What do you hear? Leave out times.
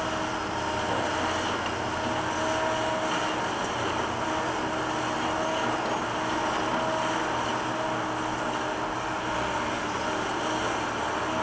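John Deere backhoe's diesel engine running steadily while it digs and lifts a bucket of soil.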